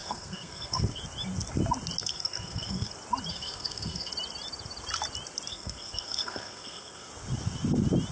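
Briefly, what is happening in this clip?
Canoe moving through still marsh water.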